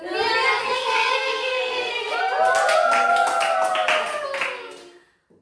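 Several young women singing together in sustained, sliding notes, with hand clapping joining about halfway through; the singing and clapping stop a little before the end.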